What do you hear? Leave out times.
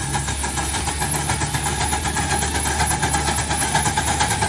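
Miniature coal-burning live steam locomotive under way, chuffing in a quick, even beat.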